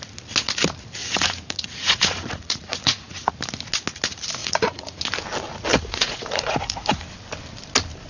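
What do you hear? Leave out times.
Wood campfire crackling and popping, with many irregular sharp snaps over a faint hiss.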